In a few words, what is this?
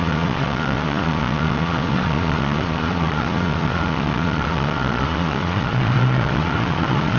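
machine hum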